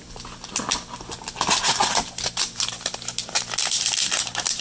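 Foil Magic: The Gathering booster pack wrapper crinkling and crackling as it is handled and pulled open, starting about half a second in and growing busier toward the end.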